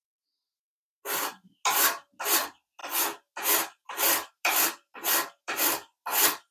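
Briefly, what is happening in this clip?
Hand file rasping across a metal surface in push strokes: one stroke, a pause.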